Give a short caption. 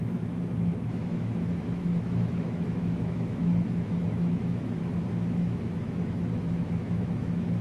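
A steady low hum over faint hiss, unchanging throughout, with no distinct events.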